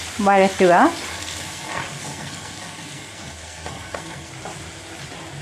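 Ginger-garlic paste sizzling as it fries in hot oil in a pan, stirred with a slotted spatula, with a few light scrapes and clicks of the spatula against the pan.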